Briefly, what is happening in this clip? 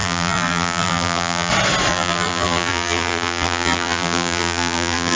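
A 4x4 off-roader's engine running at low speed as it pushes through a reed bed and scrub, with a steady rustle of vegetation over it.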